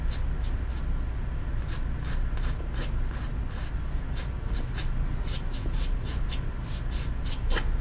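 Paintbrush dabbing and stroking acrylic paint onto a stretched canvas: a run of short, irregular taps and scratches, a few a second, over a steady low hum.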